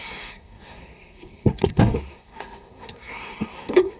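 Sharp clicks and a loud knock about two seconds in, with rustling, from hand and socket-wrench work on the car seat's mounting bolts.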